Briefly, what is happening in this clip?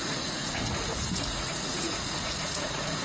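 Steam tank locomotive standing at a water column while taking water: a steady hiss, with scattered sharp clicks and knocks.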